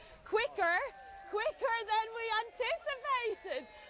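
Speech only: voices talking and exclaiming, with no other sound standing out.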